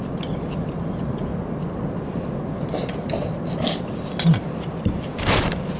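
Chopsticks clicking and scraping in a metal camping mug while eating from it, then the mug set down on a table and a tissue pulled from its box. The loudest noise is a short, sharp one near the end.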